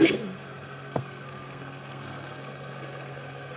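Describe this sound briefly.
A kitchen appliance switched on to heat the oatmeal, running with a steady electric hum.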